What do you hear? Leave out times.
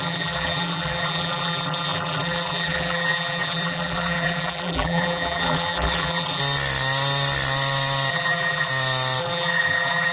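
Jonsered chainsaw ripping lengthwise through a jackfruit log at high throttle.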